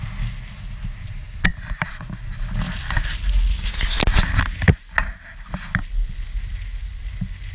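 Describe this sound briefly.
Wind buffeting an action camera's microphone, a steady low rumble.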